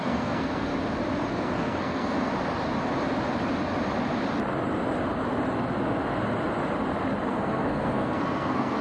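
Helicopter engine and rotor noise, loud and steady, fading in at the start.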